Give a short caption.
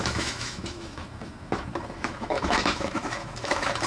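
Clear plastic shrink wrap being crumpled and torn off sealed boxes of trading cards: an on-and-off crinkling with scattered sharp knocks and clicks as the cardboard boxes are handled.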